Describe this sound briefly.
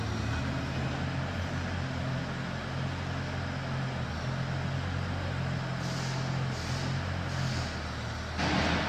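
Wheeled mini excavator's engine running steadily under hydraulic load, its note shifting as the boom and bucket dig and dump soil.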